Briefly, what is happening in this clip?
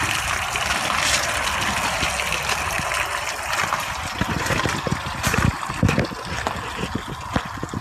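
Water trickling and splashing steadily.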